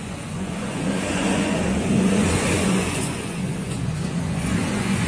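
A vehicle engine running, growing louder from about half a second in and easing off slightly after the middle.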